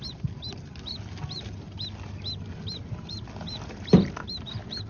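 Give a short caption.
Ducklings peeping.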